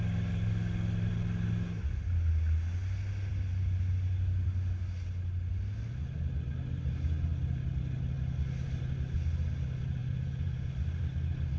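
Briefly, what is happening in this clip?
Motorboat engine running under way.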